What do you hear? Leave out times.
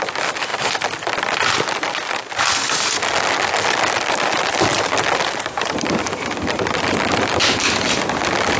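Heavy rain falling, a steady hiss with many sharp, scattered taps of drops landing close by.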